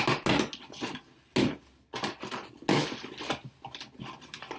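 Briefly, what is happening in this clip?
Cardboard parcel being torn open by hand: irregular ripping and crackling, with a few sharp, loud rips.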